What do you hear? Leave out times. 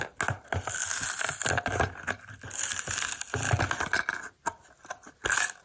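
A sealed Hot Wheels blister card being handled: the plastic bubble and card crinkle and scratch in irregular clicks.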